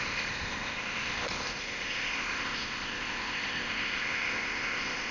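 A golf iron striking the ball once, a single sharp click about one and a half seconds in. A steady faint hum runs underneath.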